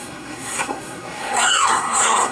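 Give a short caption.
Three-week-old baby fussing in about four short cries that rise and fall in pitch.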